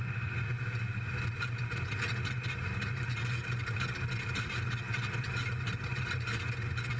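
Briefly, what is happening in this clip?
Built LS1 V8 of an off-road race buggy running steadily at speed, heard from inside the cab.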